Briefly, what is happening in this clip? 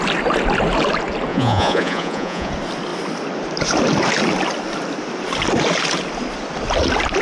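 A person wading out of a shallow river.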